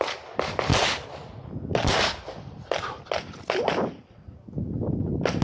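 Rapid 9mm pistol shots from a CZ Shadow 2, fired mostly in quick pairs with short pauses between, with a brief lull about four seconds in before a few more loud shots near the end.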